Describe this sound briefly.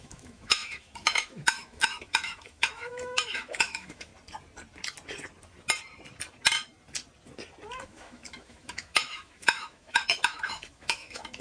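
Metal spoons clinking and scraping against ceramic plates as soft khichuri is scooped up, a steady run of sharp clicks with short ringing.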